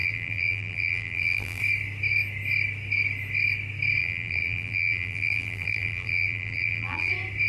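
Cricket chirping in an even, steady rhythm, about two or three chirps a second, over a low steady hum.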